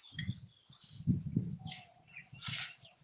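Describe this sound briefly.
Birds chirping: short repeated calls and two quick runs of falling notes, over a steady high-pitched trill that starts and stops, with faint low thumps.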